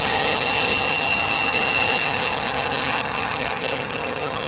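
CSX intermodal freight train rolling past, a steady rumble of cars on the rails with thin, high wheel squeals, some of them gliding in pitch near the end.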